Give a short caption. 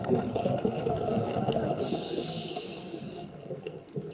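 Underwater scuba breathing through a regulator.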